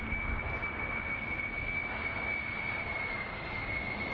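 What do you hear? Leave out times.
Boeing 747 jet airliner flying low on landing approach, its four turbofan engines giving a steady rumbling noise.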